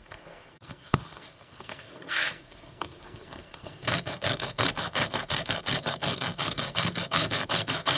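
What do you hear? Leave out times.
Rust being scraped off a steel knife blade with a hand-held pointed metal tool.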